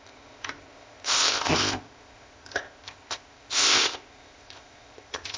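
Cordless electric screwdriver driving a long socket extension, run in two short whirring bursts, the first about two-thirds of a second long and the second about half a second, as it spins bolts in the engine bay. Light clicks of the socket and ratchet being handled come in between.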